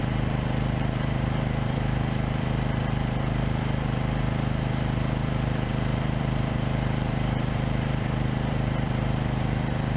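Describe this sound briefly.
Engine-driven firewood processor machinery running steadily: a constant engine drone, with no sawing or splitting breaking into it.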